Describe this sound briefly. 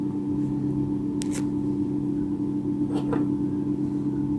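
A steady low hum made of several tones.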